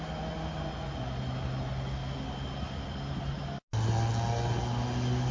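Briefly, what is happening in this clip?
Steady engine drone of idling road traffic, a low pitched hum with a noisy background.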